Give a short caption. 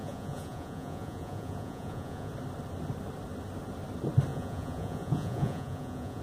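Beer poured slowly from a glass bottle into a tilted glass, a faint steady pour and fizz.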